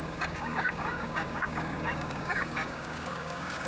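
Hen mallard decoy ducks in a crate quacking, a run of short calls, over the steady low drone of the boat's outboard motor.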